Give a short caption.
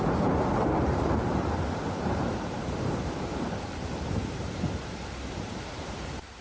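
Thunderstorm: two long rolls of thunder over a steady hiss of heavy rain.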